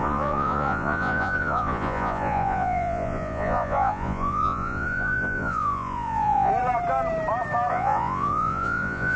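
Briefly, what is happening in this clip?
Police wail siren.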